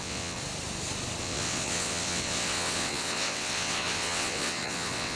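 Surf washing and foaming around a pile of sand, a steady rush of breaking water mixed with wind on the microphone.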